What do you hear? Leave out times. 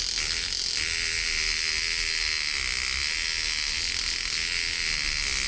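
Small electric motor of a beard trimmer with its head removed buzzing steadily while pressed to a screwgate carabiner, shaking it so that the screw gate winds upwards, open.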